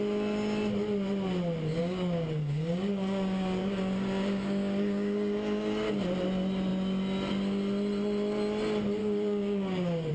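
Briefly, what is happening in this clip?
Renault Clio Cup race car's four-cylinder engine running hard at high revs, heard from inside the cockpit.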